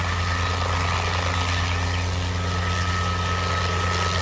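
Light helicopter hovering just above the ground: a steady low rotor and engine hum with a thin, steady high whine above it.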